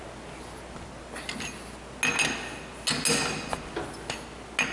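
Chuck key tightening a three-jaw lathe chuck onto solid round bar stock: a few sharp metallic clinks and clanks with short ringing, the loudest about two and three seconds in and one more near the end.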